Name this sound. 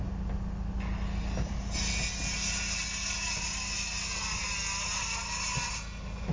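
power saw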